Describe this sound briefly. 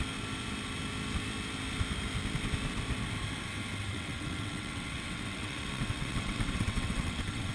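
Vehicle on the road, with its engine running under a steady rumble of road noise.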